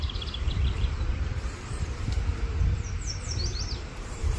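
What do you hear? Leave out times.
Honeybees buzzing around an open hive over a steady low rumble.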